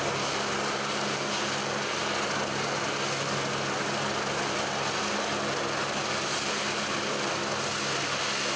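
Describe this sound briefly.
Eurocopter BK 117 twin-turbine helicopter running on the ground, its main and tail rotors turning: a loud, steady turbine and rotor sound with a low, even hum underneath. The engines have just been started and the external power cut off.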